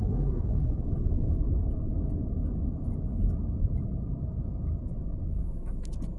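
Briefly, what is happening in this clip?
Steady low rumble of road and engine noise heard from inside a moving car, with a few faint clicks.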